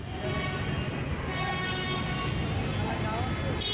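Street traffic rumble with a vehicle horn held in one long steady note from about one and a half seconds in until just before the end.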